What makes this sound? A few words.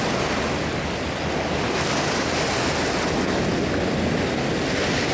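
sea waves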